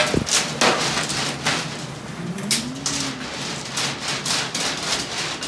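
Hard candy pieces clicking and tapping against a work table as they are handled: a handful of sharp clicks, the loudest a little under a second in, over a low room hum.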